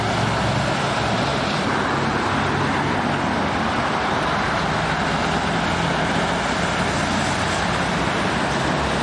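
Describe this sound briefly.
Heavy goods lorries passing close by: diesel engines and tyres over steady road traffic noise.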